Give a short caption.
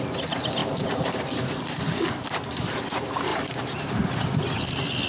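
A Thoroughbred horse walking on an arena's sand footing: soft, muffled hoofbeats with faint clicks.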